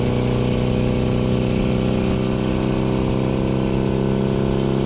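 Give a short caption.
Racing motorcycle engine running hard at steady high revs, heard from on board the bike, with a rush of wind noise.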